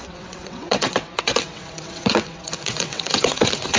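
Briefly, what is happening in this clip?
A chainsaw idles while a large burned tree's hinge wood begins to give: a few separate sharp cracks.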